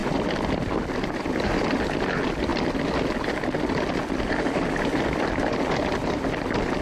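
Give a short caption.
Mountain bike ridden over a rough, stony trail: tyres rumbling and the bike rattling with constant small knocks, with wind rushing on the camera microphone.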